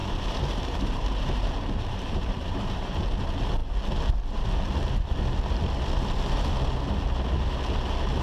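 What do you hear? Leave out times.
Heavy rain falling on a car's roof and windscreen, heard from inside the cabin, over the steady low rumble of the engine and tyres on a wet road.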